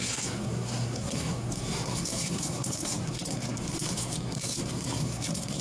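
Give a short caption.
Plastic pull chain of a backdrop roller system rattling and clicking in short, irregular bursts as it is handled and fitted, over a steady low hum.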